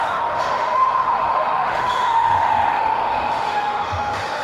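Basketball in play on a wooden hall floor: the ball bouncing and players running, over the steady hubbub of the hall.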